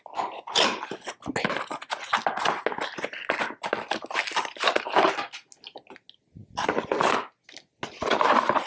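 Packaging being handled and opened: irregular crinkling, rustling and tearing with small knocks, as a dashcam's hardware kit is unpacked. There are short pauses about five and a half and seven and a half seconds in.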